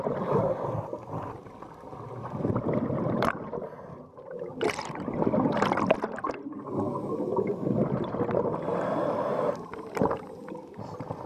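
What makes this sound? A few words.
scuba bubbles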